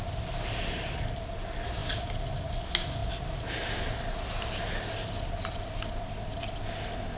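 Hands handling items during an unboxing: soft rustles and a few scattered sharp clicks, over a steady low hum.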